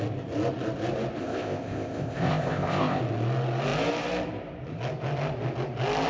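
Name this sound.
monster truck engine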